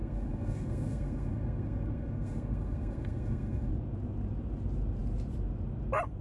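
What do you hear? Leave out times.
Steady low road and engine rumble of a car driving, heard inside the cabin.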